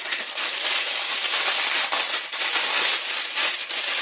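Clear plastic packaging wrap crinkling and crackling steadily as it is handled and pulled off a gloss white plastic Echo stand.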